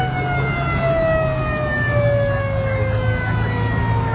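Fire engine siren heard from inside the cab, one long wail whose pitch falls slowly and steadily, over the steady low drone of the truck's engine.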